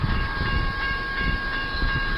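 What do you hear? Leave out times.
Railroad grade-crossing bell starting up as the crossing signals activate, ringing with quick, evenly spaced strikes.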